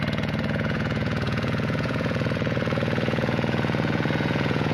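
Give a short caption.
Kubota RV125-2 single-cylinder diesel engine of a two-wheel hand tractor running steadily under load as the tractor churns through flooded paddy mud.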